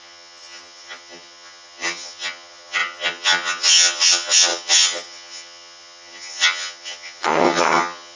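Ratchet wrench clicking in short runs as the ignition coil's mounting bolts are tightened down. A louder clatter near the end.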